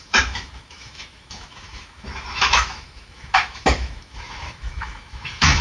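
A handful of light clicks and knocks, scattered a second or so apart, as wire connectors are handled and pushed back onto a furnace limit switch's terminals.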